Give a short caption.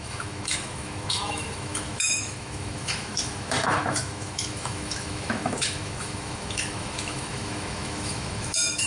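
A metal spoon clinking and scraping against ceramic bowls: several sharp, ringing chinks spaced out over the stretch, with quieter scrapes between them.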